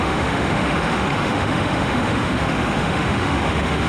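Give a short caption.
Shallow rocky stream flowing steadily, a constant rush of water with no distinct splashes.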